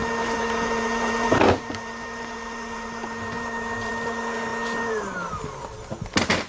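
An electric appliance motor running with a steady whine over a hiss, then winding down in pitch as it is switched off about four and a half seconds in. A loud knock comes just before one and a half seconds in, and two sharp knocks come near the end.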